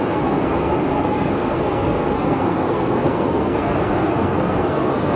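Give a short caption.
Steady, unbroken engine and airflow noise inside a KC-135 Stratotanker in flight.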